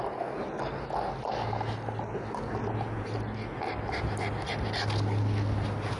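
Small dog, a dorgi, panting hard from running after a frisbee, with scattered light clicks and rustles.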